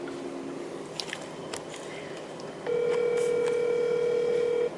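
Ringback tone of an outgoing phone call: one steady ring tone about two seconds long, starting about three seconds in, while the call rings at the other end before it is answered.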